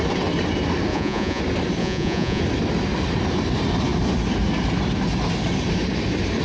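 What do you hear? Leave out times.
Freight train cars rolling steadily past: the continuous rumble of steel wheels on the rails.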